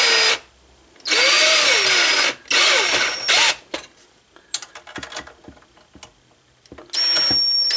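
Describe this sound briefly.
Cordless drill with a socket on low speed driving the screw of a worm-gear hose clamp. It runs in four bursts.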